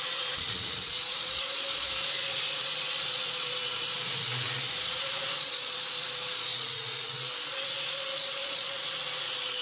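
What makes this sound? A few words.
angle grinder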